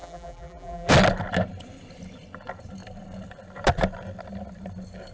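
Underwater handling noise from a camera mounted on a speargun: a loud, short rush of water and clatter about a second in, then scattered knocks and a sharp click over a steady low water rumble.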